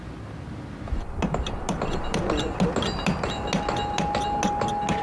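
Stonemasons' hand tools tapping and clinking on stone: an irregular series of sharp clicks with a slight ring, about two or three a second, beginning about a second in.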